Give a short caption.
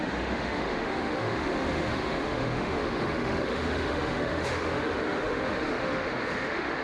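Go-kart engines running, a loud, steady blended engine drone with no single engine standing out.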